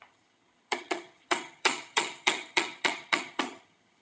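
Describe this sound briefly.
A hammer tapping a nail into a pine wooden box.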